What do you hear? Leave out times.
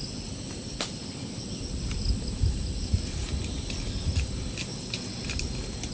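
Forest insects shrilling steadily at a high pitch.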